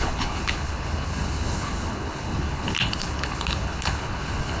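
Marker pen on a whiteboard: a few short taps and squeaks as numbers and lines are written, the sharpest about three seconds in and another about four seconds in, over a low steady hum.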